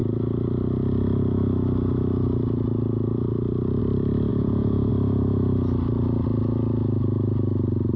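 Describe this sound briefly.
ATV engine running steadily while the quad is ridden.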